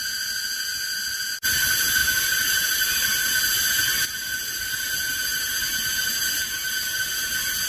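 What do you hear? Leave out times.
Cicadas buzzing in a steady, high-pitched drone.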